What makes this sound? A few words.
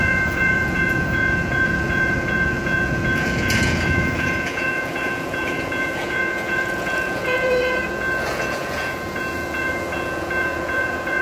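train horn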